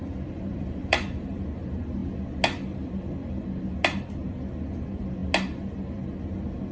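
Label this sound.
metronome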